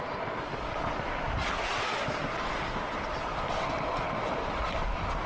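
BMX bike rolling along a concrete sidewalk: steady tyre rumble and wind noise, with a few sharp clicks and one brief louder rush about one and a half seconds in.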